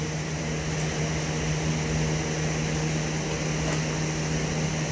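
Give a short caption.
A steady low machine hum, like a fan or other running appliance, holding one constant low tone, with a few faint ticks.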